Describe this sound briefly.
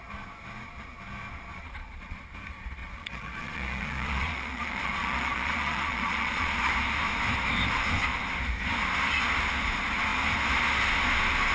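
Riding noise from a Suzuki V-Strom 650 dual-sport motorcycle on a dirt road: steady wind rush over a helmet-mounted microphone, with engine and tyre noise underneath.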